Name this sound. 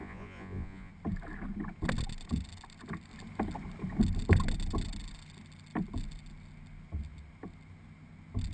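boat hull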